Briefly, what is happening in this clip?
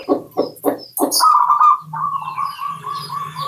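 Zebra dove (perkutut) cooing.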